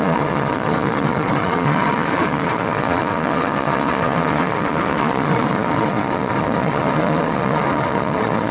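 1941 Axelson 24-speed geared-head lathe running steadily, its headstock gear train making a dense, even mechanical noise with several steady tones. The machine is being run to circulate oil in its headstock after years of sitting idle, and the owner judges that it sounds pretty good.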